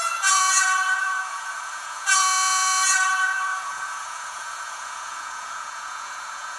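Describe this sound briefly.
ESU sound decoder in a Märklin 39848 H0 electric locomotive, playing a steady electric-locomotive running sound through the model's small loudspeaker.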